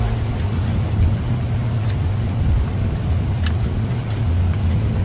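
Steady low workshop hum, with a few faint, short clicks as a pump oil can is worked over a cylinder head's valve guides.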